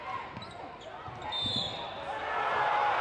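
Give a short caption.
Live basketball game sound in a crowded gym: a steady hubbub of crowd voices, with a basketball bouncing on the hardwood court.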